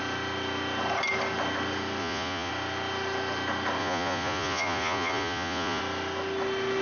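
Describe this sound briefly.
Square baler being turned over slowly by a hydrostatic PTO drive unit, with a steady mechanical hum throughout.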